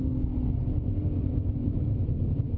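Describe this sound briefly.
BMW E36 320i's 2.0-litre straight-six heard from inside the cabin at track pace, its revs climbing and dropping again and again through gear changes and corners, over a heavy low rumble of road and wind noise.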